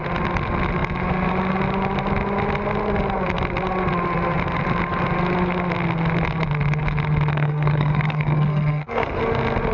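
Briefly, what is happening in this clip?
Racing kart engine at race speed, heard from on board the kart. Its pitch drops off for the corners and climbs again on the straights several times over.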